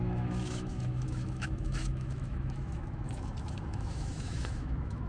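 Motorcycle engine idling steadily, with aluminium foil wrapped around its hot exhaust pipe crinkling and rustling as it is peeled back. There are a few sharp crackles.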